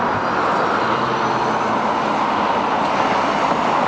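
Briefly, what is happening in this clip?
Road traffic passing: city buses, an articulated bus among them, and cars driving by. Their engine and tyre noise blend into one continuous sound that swells and fades as each vehicle goes past.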